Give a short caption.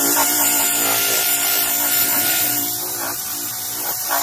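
Cordless drill spinning a foam polishing pad against a plastic light-bar lens, with a steady motor whine and the pad rubbing.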